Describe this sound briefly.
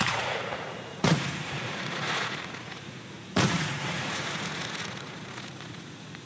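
Fireworks aerial shells bursting.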